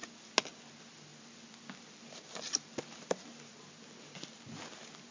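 Football trading cards being handled: a few faint, scattered clicks and taps of card against card, with a small cluster near the start and another about three seconds in.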